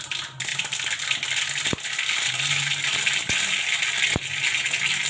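Vegetables sizzling in a steel kadhai, a dense steady hiss, with a metal spatula knocking against the pan about four times.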